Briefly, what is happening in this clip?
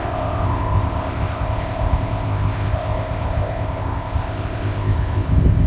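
Speedboat's twin outboard motors running at speed, a steady low drone with a whine over it, and wind buffeting the microphone.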